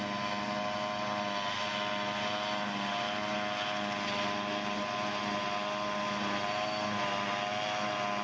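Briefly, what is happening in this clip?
John Deere 7400 self-propelled forage harvester chopping and blowing grass into a trailer with tractors running alongside: a loud, steady droning hum with a slight waver.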